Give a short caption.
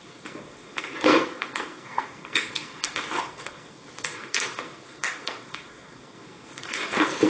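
Scattered small clicks and taps from handling a liquid lipstick wand and tube close to the microphone.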